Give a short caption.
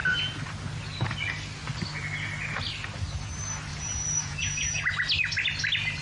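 Songbirds chirping and calling in short, scattered notes.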